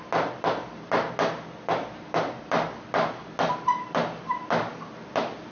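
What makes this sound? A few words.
stylus tapping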